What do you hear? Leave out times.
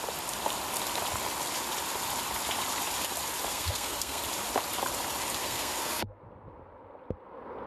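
Heavy rain falling steadily, a dense hiss with scattered louder drop hits.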